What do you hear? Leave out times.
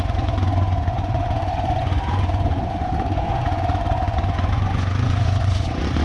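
Dirt bike engine running steadily under throttle.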